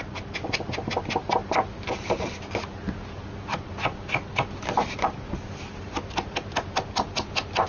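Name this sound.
ink pad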